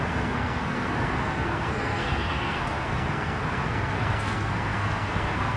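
Steady outdoor background noise: a low rumble like distant road traffic, with a faint high chirp about two seconds in.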